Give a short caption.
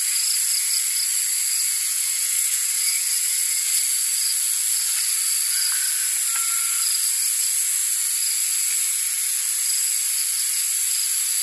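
Chorus of crickets and other insects trilling steadily at several high pitches, one of them pulsing.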